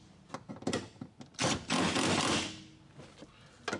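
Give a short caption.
Makita cordless impact driver hammering bolts down, in three runs.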